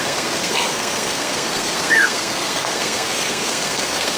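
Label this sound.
animal call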